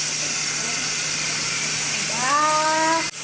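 Kitchen sink tap running, a steady even hiss of water. Near the end a voice calls out one drawn-out, rising note, then the sound cuts off abruptly.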